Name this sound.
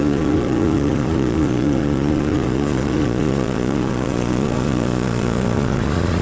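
lawn mower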